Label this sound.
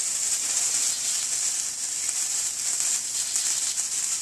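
sparkler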